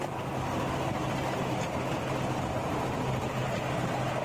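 Rail trolley rolling along railway tracks: a steady rumble of its wheels on the rails, with a low steady hum underneath.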